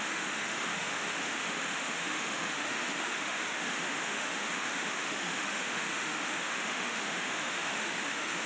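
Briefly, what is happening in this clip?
Fast-flowing mountain stream rushing and splashing over boulders in small cascades. A steady, even rush of white water.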